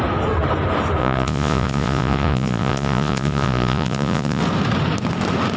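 Aerial firework shells bursting in a dense, continuous barrage: overlapping booms form a steady rumble, with many sharp bangs and crackles on top.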